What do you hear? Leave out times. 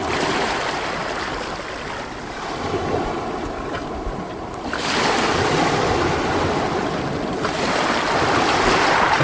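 Ocean waves breaking.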